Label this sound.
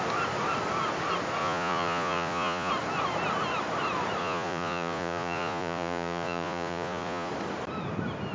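bird flock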